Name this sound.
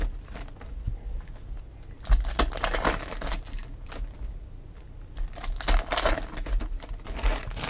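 card pack wrapper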